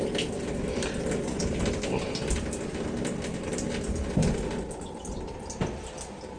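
Water running and splashing from a bathtub faucet. A knock comes about four and a half seconds in, and after it the water sound dies away.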